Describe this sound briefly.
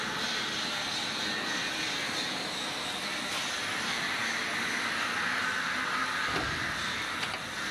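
CO2 laser cutting machine's exhaust fan and air-assist blower running, a steady rushing noise.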